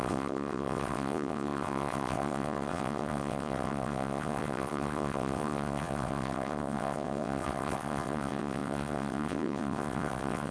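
Miniature-railway bogie wagon running along the track, heard close to its wheels: a loud, steady rumble of steel wheels on rail with irregular sharp clicks.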